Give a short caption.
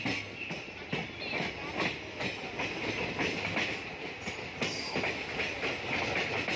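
Passenger train coach running along the track, its wheels clacking irregularly over rail joints over a steady rumble.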